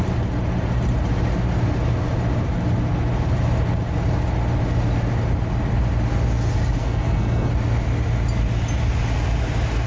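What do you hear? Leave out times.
A car driving on a highway, heard from inside the car: a steady engine hum with tyre and road noise.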